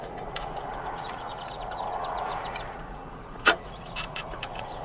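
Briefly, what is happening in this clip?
Scattered metallic clanks and knocks from an aluminium ladder being climbed with a small wind-turbine rotor in hand, over a steady rush of wind on the microphone.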